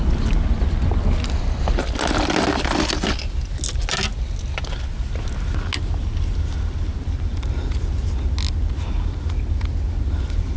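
Handling noise of fishing tackle and clothing: scattered clicks, rattles and scrapes, thickest about two and a half seconds in, with a single sharp click about five and a half seconds in, over a steady low rumble.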